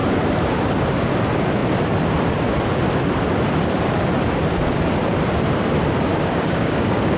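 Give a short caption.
Mountain creek rushing over rocks, a steady, even rush of fast water.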